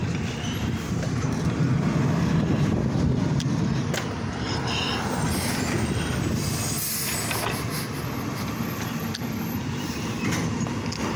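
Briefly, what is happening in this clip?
Automated side-loader garbage truck running steadily at low revs as it works along the curb.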